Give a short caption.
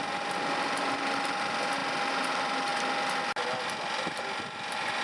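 Class 91 electric locomotive and its train passing, with a steady whine over a quick run of clicks and knocks from wheels on the rails.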